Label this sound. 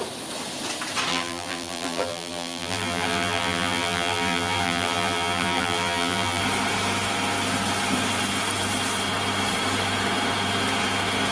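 machine motor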